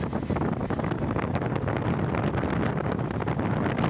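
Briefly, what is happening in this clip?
Wind buffeting the microphone of a camera moving along a road: a loud, steady rumbling rush.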